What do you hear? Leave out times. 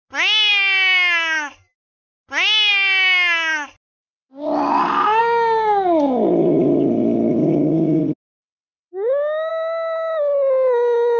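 Domestic cat meowing.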